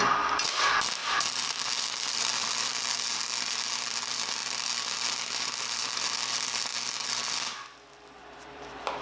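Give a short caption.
Wire-feed welder welding the butted ends of a steel wheelbarrow rim.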